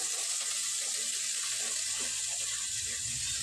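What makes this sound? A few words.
hiss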